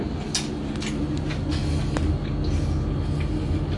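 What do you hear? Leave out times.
Salad greens being tossed and stirred in a white ceramic bowl with serving utensils: soft rustling of leaves and scattered light clicks of the utensils against the bowl, over a steady low hum.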